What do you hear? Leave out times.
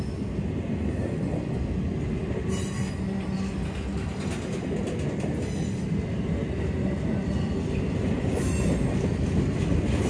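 Empty CSX rail train cars rolling past on steel wheels, a steady clattering rumble with intermittent wheel squeal.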